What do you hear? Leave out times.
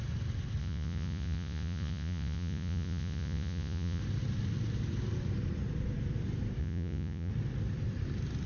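Kawasaki KFX 700 quad's V-twin engine idling steadily close by, a deep even rumble, with other quad engines running around it.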